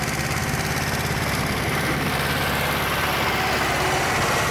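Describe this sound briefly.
A motor vehicle's engine idling steadily close by, a constant low hum.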